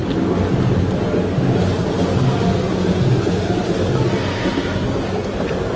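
Indistinct crowd noise: many voices and people moving, mixed with a steady low rumble.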